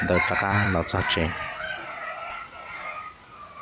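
A rooster crowing once: a long drawn-out call that fades out, following about a second of a person speaking.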